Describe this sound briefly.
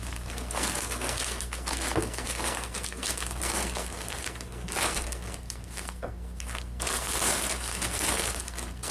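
Clear plastic poly bags and a plastic mailer crinkling and rustling in irregular bursts as they are gathered up by hand and stepped through by a cat.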